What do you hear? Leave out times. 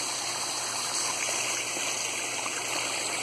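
Small garden pond waterfall, water trickling and splashing steadily.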